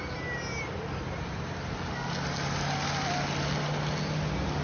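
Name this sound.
engine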